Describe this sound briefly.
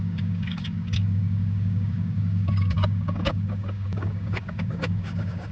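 Steady low electric motor hum, with scattered light metallic clicks and taps on top.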